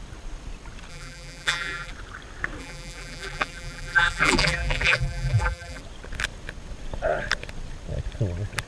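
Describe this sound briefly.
Water sloshing and gurgling around a waterproof camera held at the surface, with several louder splashes as it is moved in and out of the water.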